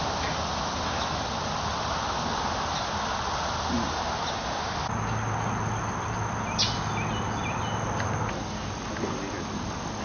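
Steady high-pitched drone of insects in summer vegetation, its pitch stepping slightly lower about five seconds in and back up near the end. A single sharp click just before seven seconds.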